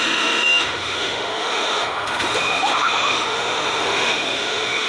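Handheld leaf blowers running steadily, a rush of air with a thin high fan whine, blasting loose hay.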